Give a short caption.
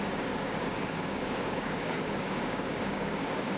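Cabin sound of a 2011 Gillig Advantage transit bus: the Cummins ISL9 diesel running with a steady drone under an even hiss of ventilation and road noise.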